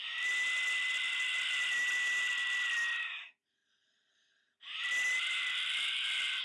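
A woman's vocal imitation of a banshee wail: two long, loud, high-pitched screams held at a steady pitch, the first about three and a half seconds long, the second about two and a half, with a short pause between.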